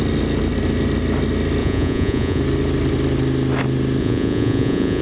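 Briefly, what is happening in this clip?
An engine running close and loud at a steady speed, its pitch drifting slightly up and down, as if cruising.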